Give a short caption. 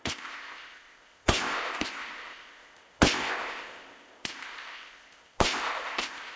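Nico 5049 Gun Powder, a 20-shot category II firework cake, firing shot after shot of breaking bouquet shells with golden tails.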